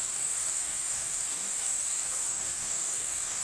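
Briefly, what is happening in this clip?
Waterfall and mountain stream rushing steadily: a dense, even hiss of water with a bright high edge.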